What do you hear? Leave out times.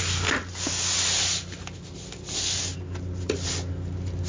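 Hands rubbing and sliding over the cardboard backing of a picture frame.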